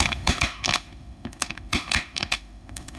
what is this
Sound effects > Human sounds and actions
A stapler for when you need it.